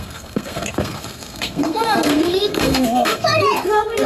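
Children's voices, high-pitched talking and exclaiming, loudest over the last two seconds. In the first second and a half, a few sharp clicks and crinkles of plastic packaging as a string-light cord is pulled from its bag.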